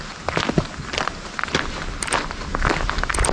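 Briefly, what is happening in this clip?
Footsteps crunching on a gravel track at a steady walking pace.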